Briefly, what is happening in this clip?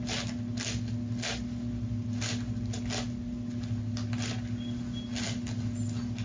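Plastic layers of a YuXin 9x9x9 puzzle cube clicking and clacking as they are turned by hand, in irregular runs of quick turns with short pauses, over a steady low hum.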